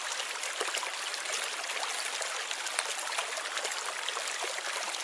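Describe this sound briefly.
Steady trickling and bubbling of water circulating in a small saltwater aquarium.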